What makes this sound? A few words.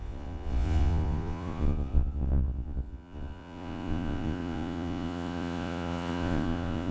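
wheel loader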